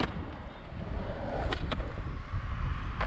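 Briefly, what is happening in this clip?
Skateboard wheels rolling over concrete with a steady rumble, broken by about seven sharp clacks of boards popping and landing on the concrete pad and ledges.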